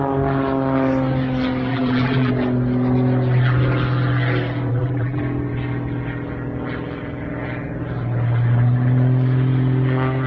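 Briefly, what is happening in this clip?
Propeller aerobatic plane's engine droning overhead.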